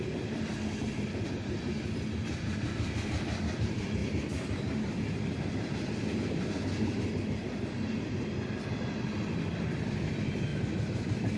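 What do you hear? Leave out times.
Steel gondola freight cars rolling past close by: a steady, loud rumble and clatter of wheels on the rails.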